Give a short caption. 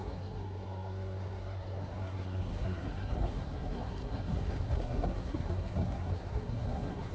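EGO Power+ LM2135SP 56 V battery self-propelled lawn mower running steadily with a deep electric motor and blade hum while cutting thick grass and weeds.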